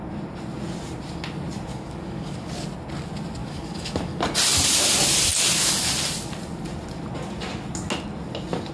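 An aerosol can spraying in one hiss about two seconds long, starting about four seconds in. A few light clicks and taps follow.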